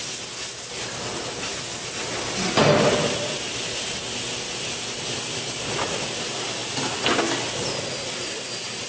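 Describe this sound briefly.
1.35-ton Otani pneumatic forging hammer striking hot steel in its dies: about eight heavy blows at uneven intervals.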